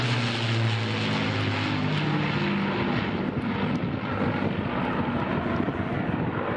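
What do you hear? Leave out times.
Piston engines of an Avro Lancaster bomber, its four Rolls-Royce Merlins, with an escorting Spitfire and Hurricane, droning steadily as the formation flies overhead.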